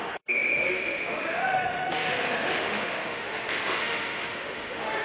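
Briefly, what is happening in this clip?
Ice hockey game in an indoor rink: raised voices calling and shouting over sharp clacks and knocks of sticks and puck and thuds against the boards, echoing in a large hall.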